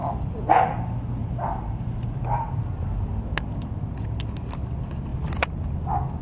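A dog barking in short separate barks, loudest about half a second in, over a steady low rumble of wind. A few sharp clicks come in the second half.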